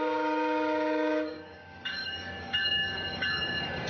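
Train horn sounding a long, steady blast that cuts off about one and a half seconds in. A bell then rings with evenly spaced strikes roughly every 0.7 seconds, and two short horn toots come near the end.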